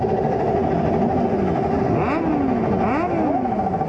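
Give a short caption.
A crowd of stopped motorcycles revving their engines together, many pitches rising and falling over and over, while one engine is held at a steady high pitch.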